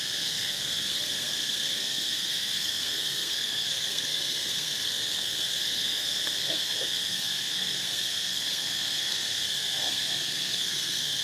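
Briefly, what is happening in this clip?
Steady insect chorus: a continuous, unchanging high-pitched drone.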